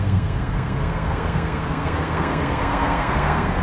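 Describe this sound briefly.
Road traffic passing below on a multi-lane road.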